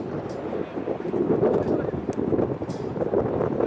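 Wind buffeting the microphone in uneven gusts, with a few faint short knocks.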